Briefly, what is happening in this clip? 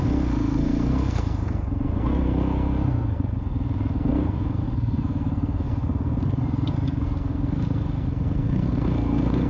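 Dirt bike engine running steadily under throttle while riding a rough dirt track, with the pitch shifting a little as the rider works the throttle. Scattered knocks and rattles from the bike over the uneven ground come through above it.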